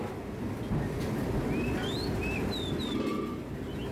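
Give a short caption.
Caged songbirds whistling: short clear notes that glide up and down, several times, over a loud steady low rushing rumble.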